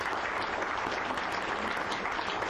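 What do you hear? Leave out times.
An audience applauding.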